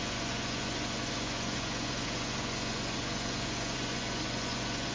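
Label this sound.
hammer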